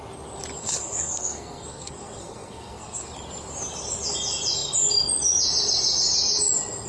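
Birds chirping in high notes, building to a fast trill of repeated high notes in the second half. A single sharp click about half a second in.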